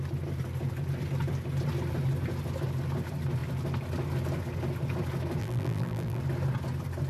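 Kenmore top-loading washing machine running with water churning and splashing in the tub, over a steady low hum.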